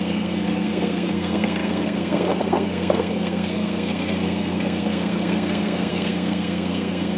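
Steady low drone of a squid-fishing boat's engine running, with a short patch of louder, rougher noise about two and a half seconds in.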